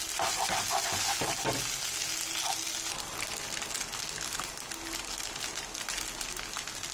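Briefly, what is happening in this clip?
Fried rice with egg and bak kwa sizzling steadily in a hot non-stick frying pan.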